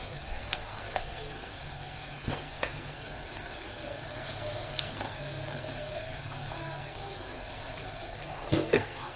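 Sliced onions frying in a pot over a gas flame: a steady, soft sizzle. A few sharp knocks come through it, two close together near the end.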